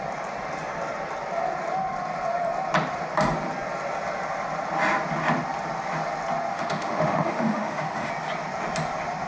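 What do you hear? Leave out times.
Scattered sharp clicks and knocks from a Pro's Pro Tomcat MT400 stringing machine's clamps and tensioner as racket strings are pulled and clamped.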